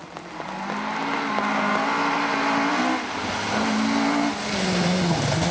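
Rally car engine revving hard and climbing in pitch as it approaches, with short lifts between gears, then passing close by as the engine note falls.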